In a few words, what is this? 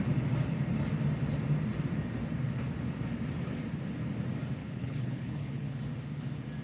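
freight train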